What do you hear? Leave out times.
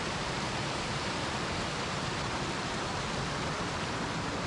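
Rushing white water, a steady, even rush of falling or tumbling mountain water with no breaks.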